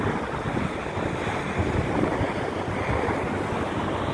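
Wind buffeting the microphone, a steady rough rumble over continuous road-traffic noise.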